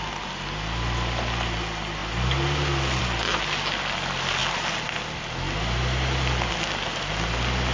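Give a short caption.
Range Rover Velar engine working at low speed as the SUV crawls over gravel ruts, the revs swelling and dipping several times before settling to a steady pull. Gravel crackles under the tyres a couple of times, and the sound grows louder as the vehicle comes closer.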